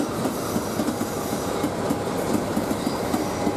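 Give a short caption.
Class 50 diesel-electric locomotive 50 049 'Defiance' running as it moves slowly along the platform, its English Electric engine making a steady rumble.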